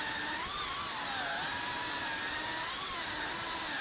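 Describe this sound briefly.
FPV quadcopter's brushless motors and propellers whining loudly over a steady hiss, the pitch sliding up and down together as the throttle changes.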